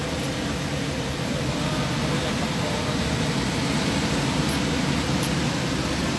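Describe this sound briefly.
Steady engine and road noise of a vehicle driving at road speed, a constant low rumble that does not change much.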